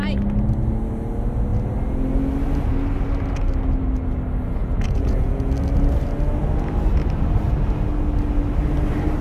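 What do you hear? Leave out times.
BMW E36 320i's inline-six engine heard from inside the cabin under hard driving, its note rising and falling repeatedly as it accelerates and changes gear, over steady road noise.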